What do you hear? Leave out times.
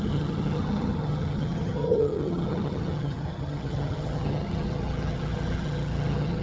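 Motorcycle engine running steadily at cruising speed while riding.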